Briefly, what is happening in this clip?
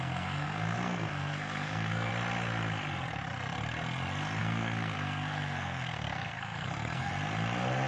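Swaraj 855 tractor's three-cylinder diesel engine revved hard again and again while the tractor is held up on its rear wheels in a wheelie.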